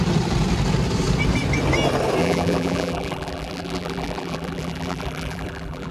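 Automatic car wash machinery running around a car, heard from inside the cabin: a steady noisy rush over a low rumble, with a few brief high squeaks about one and a half seconds in. It eases a little in the second half.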